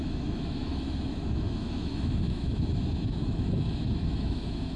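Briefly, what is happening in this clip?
Diesel engine of an Ammann ASC100 single-drum soil compactor running steadily as the roller drives over aggregate.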